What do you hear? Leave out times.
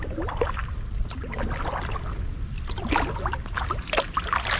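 Kayak paddling on calm water: the paddle blades dip and pull, with water dripping and trickling off them in many small sharp drips and splashes.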